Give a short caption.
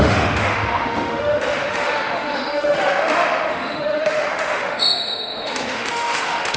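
A basketball bouncing on a gym floor during play, with voices calling out across the court, all echoing in a large hall.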